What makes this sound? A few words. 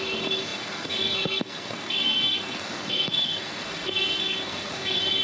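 car alarm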